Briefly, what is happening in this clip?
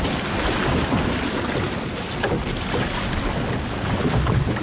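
Wind buffeting the microphone over water sloshing against a small boat's hull, a steady rushing noise with a low rumble.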